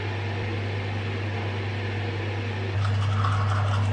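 A steady low hum, a little louder from about three seconds in, with some faint rustling near the end.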